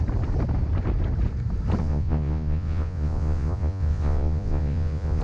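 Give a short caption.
Heavy wind buffeting on the microphone of a handlebar-mounted action camera as an e-bike rides along a rough lane. Under it, the whine of the 250 W rear hub motor rises slowly in pitch several times, with knocks and rattles from the bike over bumps.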